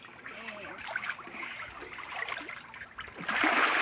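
Water sloshing lightly in a shallow backyard pool, then, about three and a half seconds in, a loud burst of splashing as a child kicks his legs at the surface.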